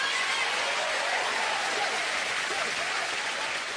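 Studio audience applauding, a steady clatter of clapping with some cheering voices mixed in.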